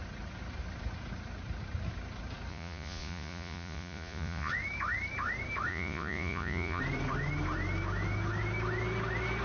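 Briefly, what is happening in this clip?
Diesel engine of heavy earthmoving machinery running.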